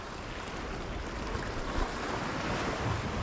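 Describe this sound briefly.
Sea surf washing against shoreline rocks, with wind buffeting the microphone.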